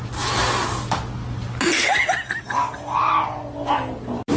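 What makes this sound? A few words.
cat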